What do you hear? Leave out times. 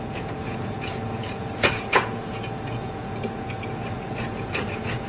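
Serrated bread knife sawing back and forth through the crisp crust of a baked sesame and almond biscotti log on a wooden cutting board: a run of short scratchy strokes.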